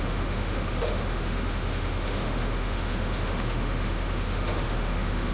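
1968 Zetor 5545 tractor's four-cylinder diesel running steadily under load while driving a Massey Ferguson 20-8 conventional baler, heard from beside the cab, with occasional light clicks from the baler mechanism.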